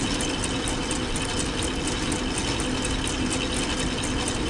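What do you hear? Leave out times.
Solar-powered K'nex four-cylinder model engine running steadily, its plastic gears and linkages turning with a constant mechanical whir.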